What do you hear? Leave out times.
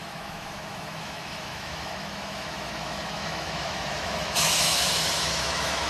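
A Norfolk Southern GE ES44DC diesel-electric locomotive approaching at the head of a rail train.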